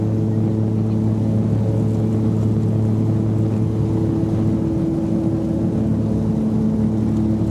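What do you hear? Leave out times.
A propeller aircraft's engine running steadily at takeoff power, heard from inside the cabin, as the plane rolls down the runway and lifts off.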